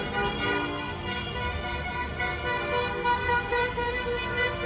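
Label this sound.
car horn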